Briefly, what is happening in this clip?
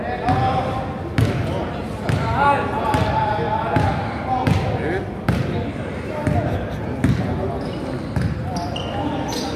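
Basketball bouncing on a hardwood gym floor amid indistinct voices of players and spectators, echoing in a large gym.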